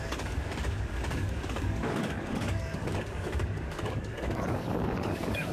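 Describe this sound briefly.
Running noise of a narrow-gauge steam railway carriage in motion: a steady low rumble of the wheels on the rails.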